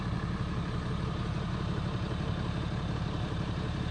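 A vehicle engine idling steadily, a low even rumble with no change in speed.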